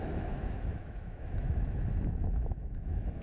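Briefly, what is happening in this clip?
Airflow from paragliding flight rushing over the camera microphone as steady wind noise. It swells and eases in gusts, with a few brief lulls.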